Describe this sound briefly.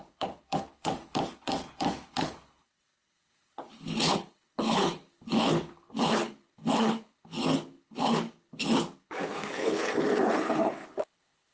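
A wooden wedge being set into the top of an axe handle with about nine quick sharp taps.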